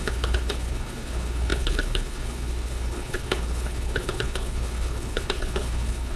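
Computer mouse clicking in small groups of two to four quick clicks, over a faint steady low hum.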